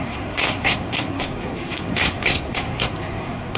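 A deck of Lenormand cards being shuffled by hand: irregular sharp flicks and slaps of the cards against each other, in small clusters.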